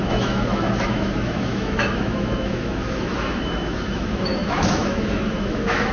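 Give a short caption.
Buffet-restaurant room tone: a steady low hum with a few short, sharp clinks like dishes or utensils.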